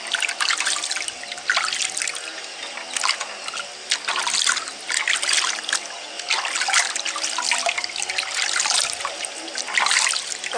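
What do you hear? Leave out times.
Water trickling and splashing as a hand scoops it from an aluminium basin and pours it over a baby monkey being bathed. The short splashes and dribbles come again and again, with brief pauses between them.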